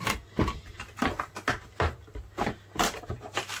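Hand-cranked manual die-cutting machine rolling a sandwich of cutting plates and dies through its rollers, giving a run of short clicks about three a second as the handle turns.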